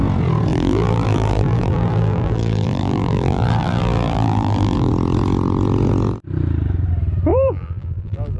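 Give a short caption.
Small four-stroke single-cylinder engine of a Honda CRF110 pit bike revving up and dropping back again and again as it is ridden hard around a dirt track.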